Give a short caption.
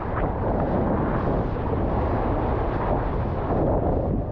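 Water rushing and splashing past a surfboard's nose as it paddles into and rides a wave, with wind buffeting the board-mounted action camera's microphone.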